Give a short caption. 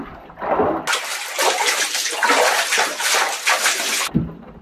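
Water splashing and sloshing.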